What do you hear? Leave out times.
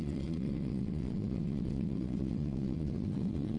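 Jet airliner on its takeoff roll, heard from inside the cabin: a loud, steady, deep rumble from the engines and the wheels on the runway.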